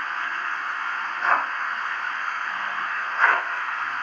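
Model steam locomotive sound decoder (the Bachmann B1's) playing a steady steam hiss through a small speaker, with a short falling whoosh about every two seconds, twice.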